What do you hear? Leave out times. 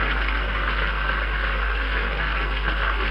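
Steady hiss with a constant low hum, unchanging throughout and with no distinct clicks or calls: the background noise of a security camera's microphone.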